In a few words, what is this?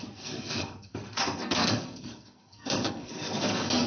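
baking tray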